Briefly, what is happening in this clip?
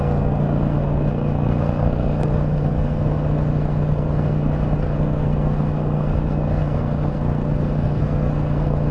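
Motorcycle engine running steadily at highway cruising speed, a constant drone with no change in pitch, over rushing wind noise.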